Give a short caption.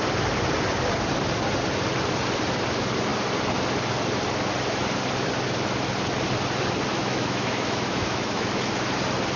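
Flood water rushing steadily, with a faint low hum underneath.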